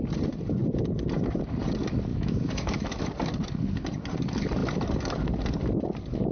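Mountain bike descending a dirt trail at speed: wind buffeting the microphone over the rush of the tyres, with rapid clicks and rattles from the bike jolting over bumps.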